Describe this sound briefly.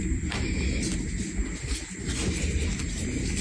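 Fingers crumbling and rubbing a dry, crumbly blue cornstarch-and-glitter mudpie, a soft scratchy crunching.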